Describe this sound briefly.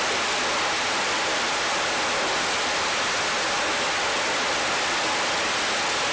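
Twin jet engines of an F/A-18 run at full power on a carrier catapult, launching off the deck. The roar is so loud that it fills the recording as an even, hiss-like noise that does not change.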